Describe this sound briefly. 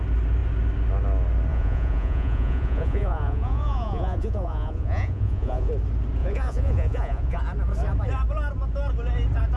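Steady low rumble of engine and road noise inside a car's cabin at highway speed, with bursts of talk at several points.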